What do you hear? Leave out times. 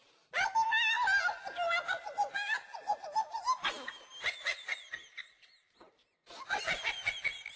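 A toddler laughing and squealing in rapid, high-pitched bursts.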